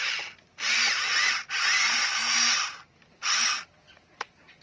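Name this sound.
toy excavator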